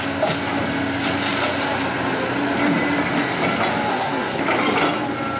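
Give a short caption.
CAT 320D hydraulic excavator's six-cylinder diesel engine working under load, its pitch shifting up and down as it digs, swings and loads soil into a dump truck.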